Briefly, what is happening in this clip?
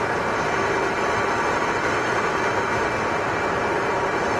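Aircraft engines running steadily in flight: a constant drone with several faint steady whining tones over it, heard from aboard an aircraft flying alongside.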